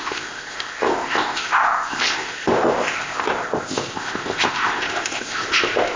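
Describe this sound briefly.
Footsteps on a wooden stage floor: light, irregular steps and small knocks as two people walk about.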